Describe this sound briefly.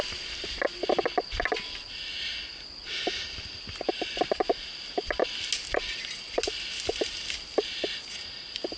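Mountain bike rattling and clattering over a bumpy dirt forest trail: quick irregular knocks.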